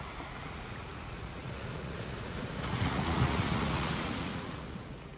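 Heat gun blowing hot air over freshly poured resin in a silicone mold: a steady rushing of air that swells about two and a half seconds in and fades out near the end.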